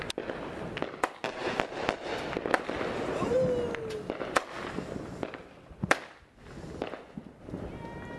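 Aerial fireworks bursting overhead: a string of sharp bangs and crackles at irregular intervals, the loudest about six seconds in.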